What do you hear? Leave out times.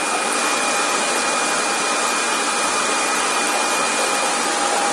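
Steady hiss with a constant high-pitched whine, the running noise of aquarium equipment such as pumps and fans.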